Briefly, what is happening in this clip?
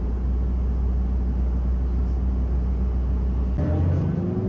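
City bus engine and drivetrain running while the bus drives, heard from inside the cabin as a steady low drone.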